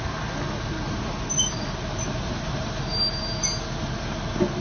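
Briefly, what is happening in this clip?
Ōigawa Railway ED901 electric locomotive creeping slowly at coupling speed with a steady low rumble and hum.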